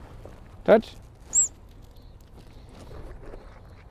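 A single short, sharp high-pitched chirp about one and a half seconds in: the trainer's bridge signal marking the moment a sheep touches its target, right after the spoken cue "Touch".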